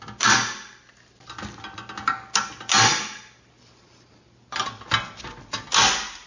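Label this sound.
metal parts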